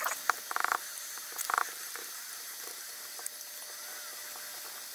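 Felt-tip Sharpie marker squeaking in a few short strokes as it inks over a small piece of thin can metal, then a faint steady hiss.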